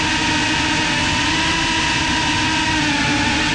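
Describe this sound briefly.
FPV drone's electric motors and propellers whining steadily at a hover, heard from the camera on the drone.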